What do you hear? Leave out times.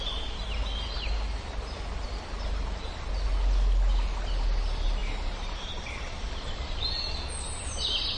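Small birds chirping in short high calls on and off throughout, over steady background noise.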